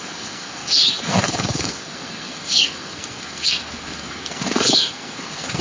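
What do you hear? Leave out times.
Sparrows at a ground seed feeder: about half a dozen short, high chirps and a few brief fluttering wingbeats as birds fly in and land.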